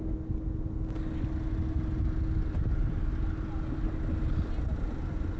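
Outdoor airport-apron ambience: a steady mechanical hum under an irregular low rumble, with a sharp click at the start.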